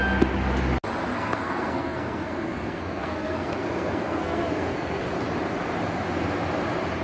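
Steady road traffic noise of vehicles passing on a street, with a city bus driving by. A brief cut-out in the sound about half a second in.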